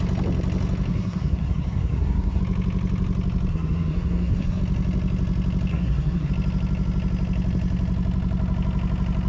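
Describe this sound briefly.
Small Yanmar diesel engine of a Daewoo Solar 010 mini-excavator running steadily at constant speed, heard from the operator's seat.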